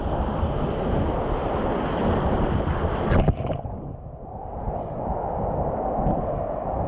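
Surf from a stormy sea mixed with wind buffeting the microphone, a loud, dense rushing noise. About three seconds in there is a sharp knock, after which the noise turns duller and quieter.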